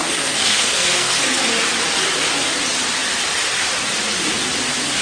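Underground waterfall in a cave: a steady rush of water falling and splashing onto rock.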